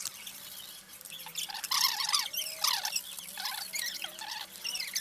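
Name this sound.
wood carving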